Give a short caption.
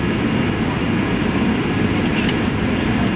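Steady, loud cabin noise inside an Airbus A380-861 on the ground, from a seat just behind the wing: a low rumble from its Engine Alliance GP7200 engines and air systems, holding level with no rise in thrust.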